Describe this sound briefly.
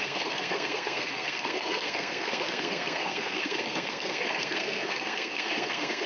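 Shallow rocky stream running over stones: a steady rush and trickle of flowing water, unchanging throughout.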